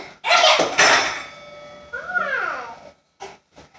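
Short wordless vocal sounds: a loud, breathy cry about half a second in, then a whine falling in pitch around the middle, followed by a few soft clicks near the end.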